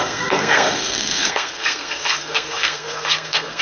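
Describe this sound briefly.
Wooden spatula stirring thick semolina halwa in a non-stick wok.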